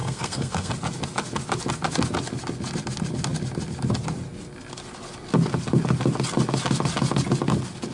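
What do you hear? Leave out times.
Paper towel rubbing plastic polish into a wooden pinball playfield.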